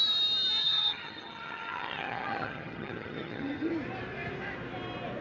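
A referee's whistle blown once for about a second, a steady shrill blast that dips in pitch as it ends. After it come scattered shouts from players over low stadium background noise.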